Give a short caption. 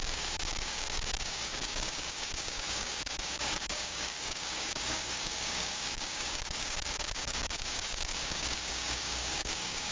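Loud white-noise static recorded by an Aomway DVR/video receiver on its audio track, the fault that makes its recordings painfully loud.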